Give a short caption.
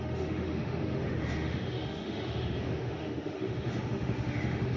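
A steady low machine hum runs throughout.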